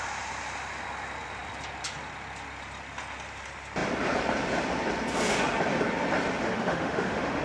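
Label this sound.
tram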